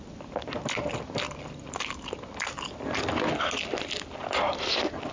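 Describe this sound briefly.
A person biting into and chewing crispy fried chicken (McDonald's Chicken McDo): a series of irregular crunches and chewing clicks.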